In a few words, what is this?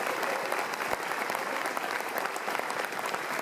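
applause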